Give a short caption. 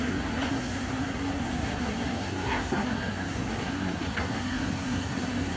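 Diesel engines of the Cat 320 and the long-reach Hyundai excavator working hard in deep mud, a steady drone with a held hum, broken by a scattered series of knocks and clanks from the digging.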